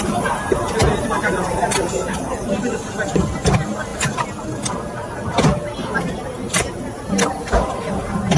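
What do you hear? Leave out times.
Adjustable kettlebell being lifted out of its numbered dial base and set back down, giving irregular sharp clicks and clacks from the weight-plate mechanism. Voices murmur in the background.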